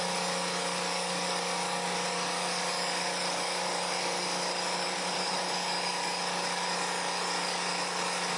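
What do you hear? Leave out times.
Ampac SW4500-LX seawater reverse-osmosis watermaker in full operation: its feed pump and variable-frequency-driven high-pressure RO pump run with a steady, unchanging hum and hiss, at a noise level not beyond 72 decibels.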